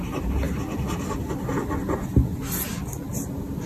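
A pen writing on paper, faint scratching strokes as a word is written out by hand, with a soft tap a little past halfway.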